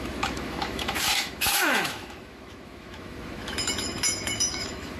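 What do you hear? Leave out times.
Cordless drill/driver run in short bursts to back out bolts on an automatic transmission case. Its motor whines down in pitch each time the trigger is let go.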